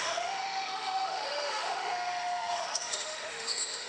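A basketball being bounced on a hardwood court during a free throw, over arena crowd noise and voices that include a couple of long held yells.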